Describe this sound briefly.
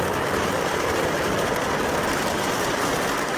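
Model freight train rolling past on the layout track close by, a steady rumble and clatter of its wheels on the rails.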